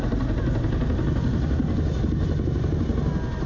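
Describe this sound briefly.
Low-flying CH-47 Chinook tandem-rotor helicopter passing close overhead, the deep, rapid, steady beat of its two rotors filling the sound.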